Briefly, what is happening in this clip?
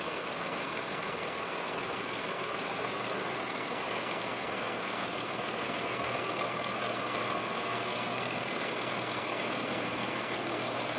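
Ford 9600 tractor's six-cylinder diesel engine running steadily at low speed while pulling a loaded trailer, growing slightly louder as the tractor draws near.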